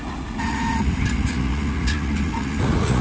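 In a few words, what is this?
diesel engine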